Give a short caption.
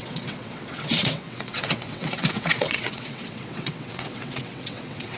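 Siamese kittens play-fighting in a wicker basket.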